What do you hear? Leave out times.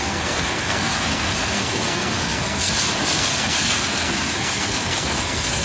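Covered hopper cars of a freight train rolling past: a steady, loud rumble and rattle of steel wheels on the rails.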